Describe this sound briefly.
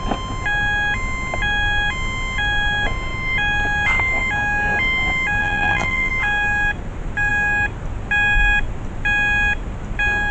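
Vector Platform fire-alarm sounder base sounding its alarm tones.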